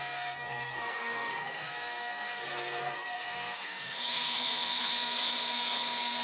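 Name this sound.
woodworking tools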